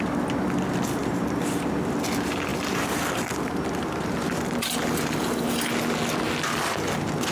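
Light handling noises in a truck engine bay: a few short clicks and scrapes as the engine oil dipstick is pulled out and handled, with leather jacket rustle, over a faint steady background hum.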